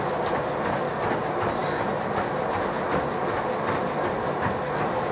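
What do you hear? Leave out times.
Running footfalls pounding on a treadmill belt in a steady, even rhythm, over the treadmill's motor and belt running.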